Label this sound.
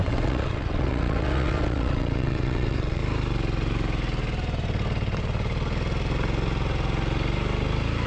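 motorcycle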